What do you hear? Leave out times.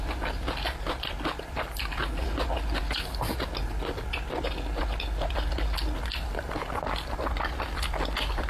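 Close-miked eating: a person chewing mouthfuls of rice and pork belly, with many short, irregular clicks and crunches.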